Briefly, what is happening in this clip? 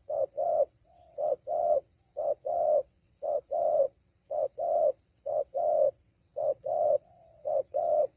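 Spotted dove cooing.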